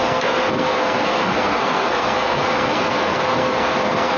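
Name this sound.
fan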